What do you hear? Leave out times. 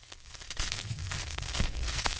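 Surface noise of a 78 rpm record.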